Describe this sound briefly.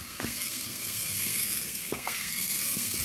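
LEGO 9V train motor running along plastic LEGO track: a steady high-pitched whir with scattered sharp clicks.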